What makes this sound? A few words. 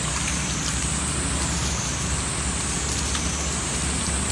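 monkeys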